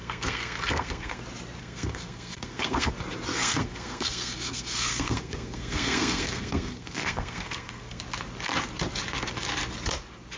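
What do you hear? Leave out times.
Sheets of paper and spiral-bound notebooks being handled: loose printed pages rustling and sliding against each other as stacks are shuffled and sorted. It comes in irregular bursts with a few short lulls.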